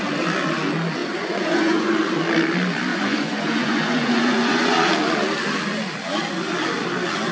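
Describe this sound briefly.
Several motocross dirt bikes riding the track, their engines revving up and down continuously with pitches rising and falling as they pass.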